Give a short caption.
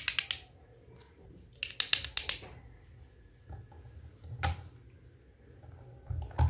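Small plastic toy kitchen pieces clicking and clattering as they are handled and hooked onto a plastic rack.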